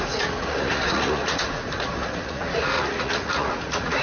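Marbles clicking and rolling along the wooden tracks of a homemade marble machine as they are carried and released, with scattered sharp clicks throughout over a steady low hum from the machine's drive motor.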